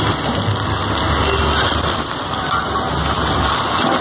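Spices sizzling faintly in hot oil in a small kadai: a tempering of cumin, green paste, turmeric and red chilli powder frying. A few light clicks come through the sizzle.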